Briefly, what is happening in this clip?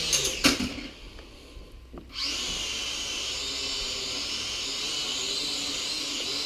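Syma X5C toy quadcopter's four small motors and propellers running with a steady high whine.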